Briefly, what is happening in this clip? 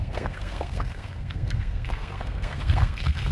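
Seaside ambience at the water's edge: a steady low rumble of wind on the microphone, with soft, irregular little splashes of calm water lapping at the shore.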